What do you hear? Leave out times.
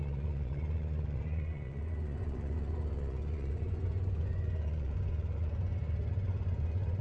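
Road and engine noise inside a vehicle's cabin at highway speed: a steady low drone with tyre and wind hiss.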